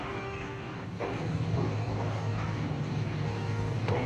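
Offshore drilling rig's deck machinery running: a steady low hum over a wash of noise. The hum grows louder about a second in, and there is a single sharp knock near the end.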